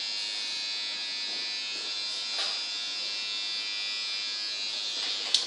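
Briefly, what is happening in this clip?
A small electric motor appliance whirs steadily with a high whine.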